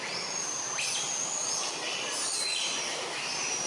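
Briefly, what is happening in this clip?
Forest ambience: birds chirping and calling with short, sweeping high notes, over a steady background hiss.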